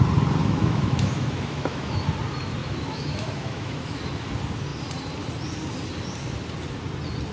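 Outdoor ambience: a steady low background rumble, with a series of short, high-pitched bird chirps from about three seconds in.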